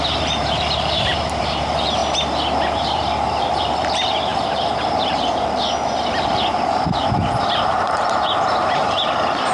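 Many small birds chirping over a steady outdoor hiss, with a couple of dull thumps about six and a half seconds in.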